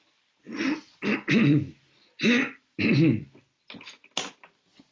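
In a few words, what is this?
throat clearing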